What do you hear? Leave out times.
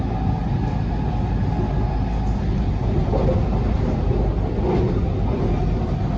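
Canada Line SkyTrain car running at speed, heard from inside the car.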